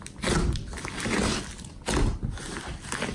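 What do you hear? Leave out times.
Hands squeezing, pressing and folding a large mass of glossy slime mixed with clay, giving uneven wet squishes, pops and crackles.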